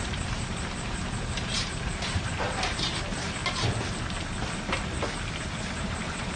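Slotted metal spatula stirring a simmering coconut-milk fish stew in a wok, scraping and knocking against the pan several times, over a steady low hum.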